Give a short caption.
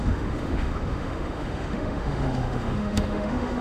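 Road traffic going by on the main road beside the path, over a steady low rumble of wind and rolling noise.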